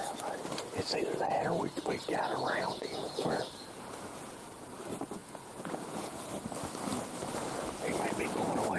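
Hushed whispering between hunters, with a quieter pause in the middle.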